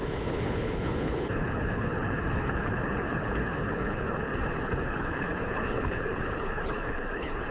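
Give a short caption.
Whitewater rushing loud and close through a boulder rapid, heard from a kayak. Its tone changes abruptly several times as the recording cuts between cameras.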